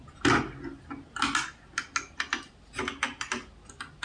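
Logitech G604 gaming mouse clicking: an uneven series of small, sharp clicks, a few a second, some in quick pairs.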